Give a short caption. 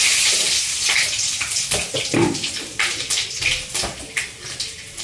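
Hot oil sizzling and spitting in a steel wok on a gas stove.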